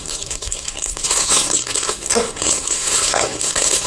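Small clear plastic packets of jewellery crinkling and rustling as they are handled and shuffled, with a few sharper crackles about two and three seconds in.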